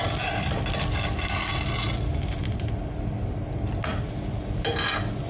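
Metal spatula scraping under a thalipeeth on an oiled cast-iron tawa and flipping it over: a rasping scrape at first, a single sharp clack of the spatula on the iron about three and a half seconds in, and a short scrape a second later.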